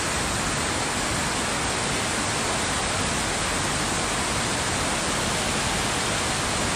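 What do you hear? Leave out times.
Steady rush of water pouring over a dam's waterfall.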